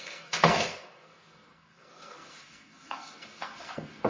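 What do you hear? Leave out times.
Hand tools clattering and knocking as they are handled and set down on a floor plank: a tape measure and a spirit level.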